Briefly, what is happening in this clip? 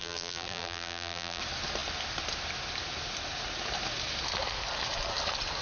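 Hot oil sizzling in an unglazed clay pot as ingredients are dropped in and stirred with a wooden spoon, the spoon scraping the pot in louder stretches.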